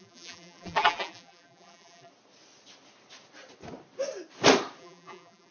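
Dull thumps of a person throwing himself onto someone wrapped in blankets on a bed, a wrestling-style slam. One thump about a second in, then a few smaller knocks and the loudest landing about four and a half seconds in.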